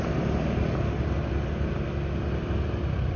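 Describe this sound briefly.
Motor scooter riding along at low speed: its small engine runs steadily under a rush of wind and road noise on the handlebar-mounted microphone.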